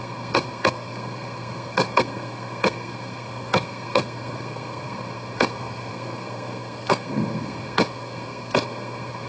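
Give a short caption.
Computer mouse clicking: about twenty short, sharp clicks at irregular intervals, some in quick pairs like double-clicks, over a faint steady low hum.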